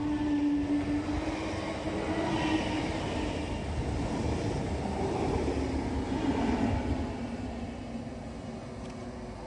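Electric multiple units EN99-001 and EN64-002 passing along the platform. It opens with a short horn blast lasting about half a second, followed by the rumble of the wheels on the rails and a motor whine that rises and then falls in pitch as the train goes by and away.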